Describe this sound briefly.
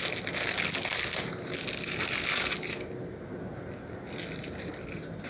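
Close crinkling and rustling handling noise as small plastic nebulizer parts are worked by hand near the microphone.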